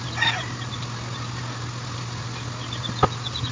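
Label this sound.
ambience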